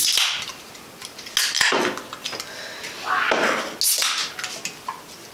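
Aluminium beer cans being cracked open one after another: several sharp pull-tab pops, each followed by a short fizzing hiss of escaping carbonation, with a few knocks of cans against the table.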